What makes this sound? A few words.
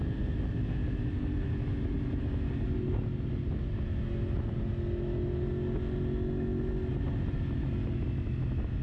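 motorcycle engine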